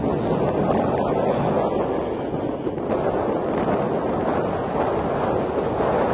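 Wind buffeting the camcorder's microphone: a steady, low rushing noise with no engine tone standing out.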